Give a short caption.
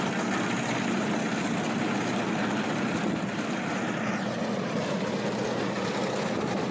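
A tractor-driven forage chopper cutting and chopping a standing green oat crop.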